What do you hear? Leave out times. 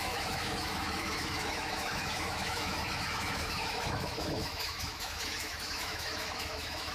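Mini combine thresher running steadily, a loud continuous mechanical din of the machine at work.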